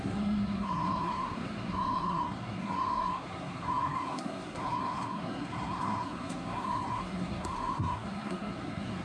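Wheel loader's backup alarm beeping eight times, about once a second, over the steady running of its diesel engine as it reverses. A single sharp knock comes near the end.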